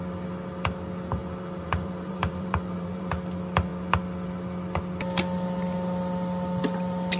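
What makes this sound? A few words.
induction cooktop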